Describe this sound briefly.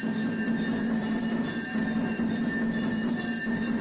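Temple bells ringing continuously and rapidly during an aarti, the ringing held steady without dying away, over a steady low drone.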